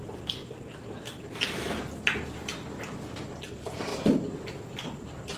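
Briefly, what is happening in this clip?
A person eating rice and chicken curry by hand: irregular wet squishing and smacking.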